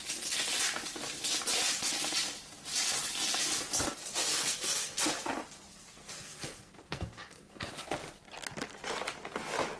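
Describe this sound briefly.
Plastic packaging crinkling and rustling as it is handled and pulled off a model's box.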